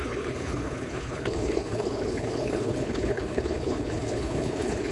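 Steady bubbling of oxygen through the distilled-water bottle of an oxygen bar's humidifier, which moistens the oxygen flowing to a nasal cannula.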